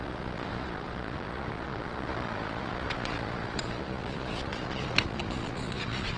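Steady rush of Abol Falls' water, with scattered light clicks and rubbing sounds from about three seconds in and one sharper click a little after five seconds.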